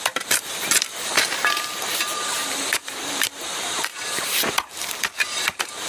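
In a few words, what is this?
knocks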